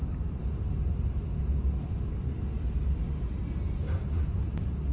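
Steady low rumble of background noise, uneven in level, with no distinct events.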